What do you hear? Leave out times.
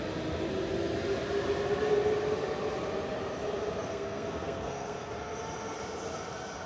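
Stockholm metro train pulling out of an underground station.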